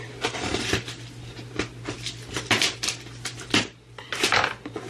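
Scissors cutting through packing tape to open a cardboard box, with short scraping and rustling and a few sharp clicks, the loudest about three and a half seconds in.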